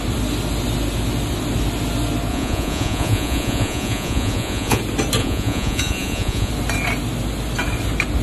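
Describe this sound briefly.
Piranha 70-ton CNC hydraulic press brake running with a steady low hum, broken by scattered metallic clicks and clinks as parts are handled and bent in the dies.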